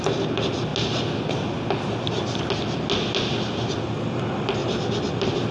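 Chalk writing on a chalkboard: a string of irregular short taps and scratches as letters are written.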